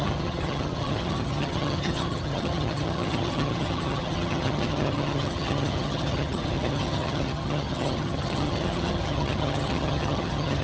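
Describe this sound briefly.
Inside the cab of an MTZ-80 tractor: its four-cylinder diesel running steadily under load, pulling two trailers, with the cab and controls rattling over a rough dirt track.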